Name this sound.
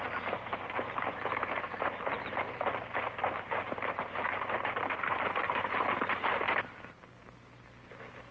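horse hooves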